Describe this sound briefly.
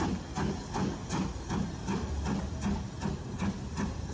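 LMS Ivatt Class 2MT 2-6-2 tank engine No. 41241 pulling away with its train.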